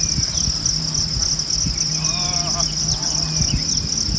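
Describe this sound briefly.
A steady, high-pitched insect drone, with a few short bird chirps scattered through it.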